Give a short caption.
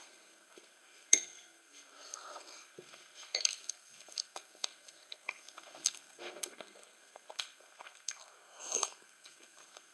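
A person chewing and eating blini with strawberry jam close to the microphone: wet mouth and chewing sounds with many scattered sharp clicks, some of them a metal spoon tapping the jam saucer.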